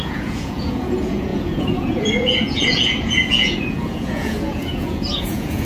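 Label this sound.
bird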